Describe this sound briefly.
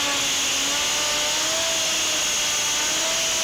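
Sport motorcycle doing a stationary burnout: the engine idles.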